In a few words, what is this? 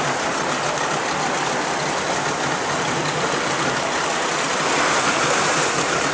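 water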